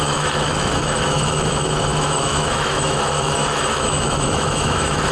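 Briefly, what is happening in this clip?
Hexacopter's six electric motors and propellers running in flight, heard from on board: a steady, loud buzzing hum with a thin high whine over a rush of prop wash.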